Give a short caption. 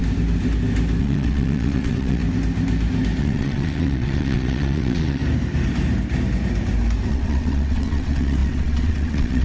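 Honda CBR four-cylinder motorcycle engine idling steadily, running on three cylinders, which the owners put down to dirty, badly adjusted carburettors.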